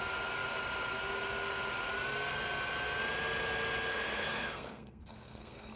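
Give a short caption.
Drill running steadily as it bores down the center of an aluminum aircraft rivet's shank to free it from the hole, its whine rising slightly in pitch.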